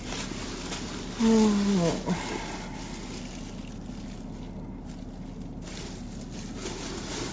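A thin plastic dry-cleaning garment bag rustling faintly as the jacket inside it is handled and moved. About a second in, a woman gives a short hum that falls in pitch.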